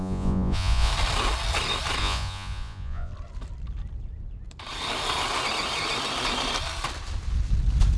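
DeWalt 20V Max cordless pole saw cutting a tree limb, its chain running in two bursts of about two seconds each with a short pause between.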